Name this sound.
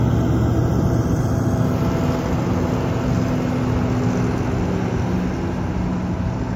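truck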